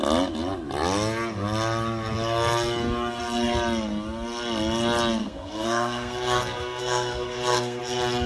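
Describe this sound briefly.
Engine and propeller of a large radio-controlled aerobatic airplane, a GP76 engine turning a 24x9 Falcon prop.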